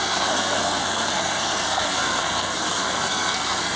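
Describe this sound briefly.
Borewell drilling rig running steadily, its engine and machinery making a continuous heavy noise as muddy water is blown up out of the freshly drilled bore.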